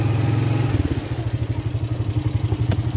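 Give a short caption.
ATV engine running steadily under throttle as the quad wades through deep water.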